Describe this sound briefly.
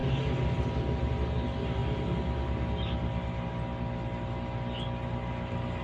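Aquarium air pump humming steadily with a low rumble, its air stone sending up bubbles that give a few faint high blips.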